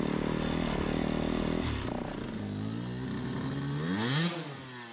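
Yamaha WR450 four-stroke enduro bike running steadily under way, heard close up from the bike. After a couple of seconds it gives way to a KTM 125 EXC two-stroke revving up hard in a muddy rut, peaking about four and a half seconds in, then dropping back as the bike bogs down.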